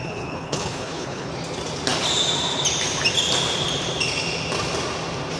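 Badminton rally: rackets strike the shuttlecock in a string of sharp hits about a second apart, with shoes squeaking on the court mat between shots.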